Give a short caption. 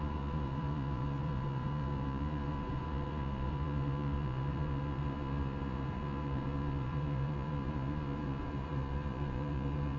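Airbus A320-200's CFM56-5B turbofan engines and rushing air heard from inside the cabin in flight: a steady rumble with a constant hum.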